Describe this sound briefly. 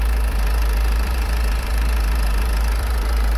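Renault 2.0 dCi M9R four-cylinder common-rail turbodiesel idling steadily, with the usual diesel clatter.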